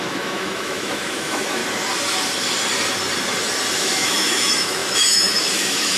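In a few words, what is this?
freight train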